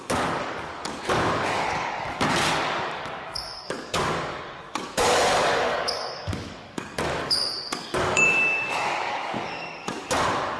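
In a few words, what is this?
squash ball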